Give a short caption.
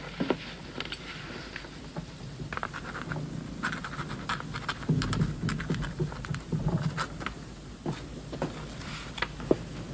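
Quill pen scratching on paper in short, irregular strokes as a document is signed, over a faint low rumble that swells now and then.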